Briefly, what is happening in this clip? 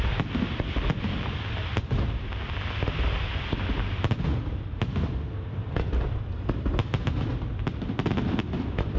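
Aerial firework shells bursting in quick succession over a lake: many sharp bangs over a continuous low rumble of booms.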